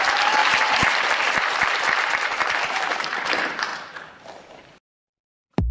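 Audience applause that fades and cuts off about four and a half seconds in. After a short silence, a hip-hop dance track with a heavy bass beat starts just before the end.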